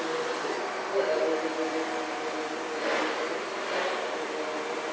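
Steady machine hum with several held tones, the background running of shop machinery.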